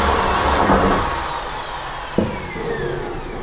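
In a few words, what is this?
power drill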